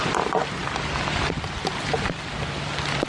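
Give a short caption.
Steady rain falling, with many single heavy drops striking close to the microphone as sharp ticks.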